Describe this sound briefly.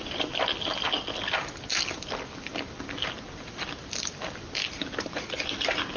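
Close-miked eating: slurping and chewing spicy instant noodles.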